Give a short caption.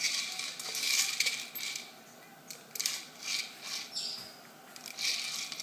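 Dry kibble rattling inside a plastic Premier Kibble Nibble treat ball as a dog noses and rolls it across a rug. The rattling comes in about four short bouts of rapid clicking.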